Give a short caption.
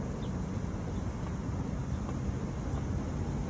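Steady low rumbling background noise.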